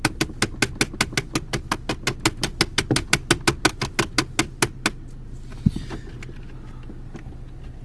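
Rapid light tapping with a mallet on the body control module under the dash, about five or six taps a second, stopping about four and a half seconds in, then one single harder knock about a second later. This is a tap test on a module suspected of failing to drive the door locks. A steady low hum runs underneath.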